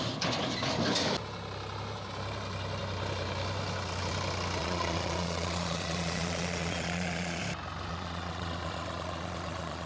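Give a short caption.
Sonalika tractors' diesel engines running, idling and pulling tipping trolleys of mud.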